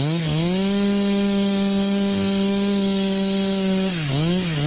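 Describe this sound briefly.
Two-stroke chainsaw cutting wood under load.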